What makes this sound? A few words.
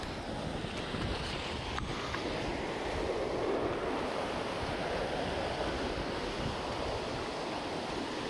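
surf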